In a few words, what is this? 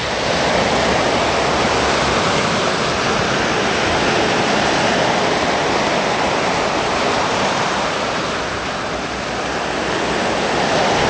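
sea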